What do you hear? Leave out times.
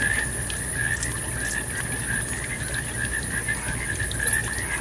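Steady road and engine noise inside a car's cabin cruising at about 75 km/h: a constant low rumble with a thin, slightly wavering high whine over it.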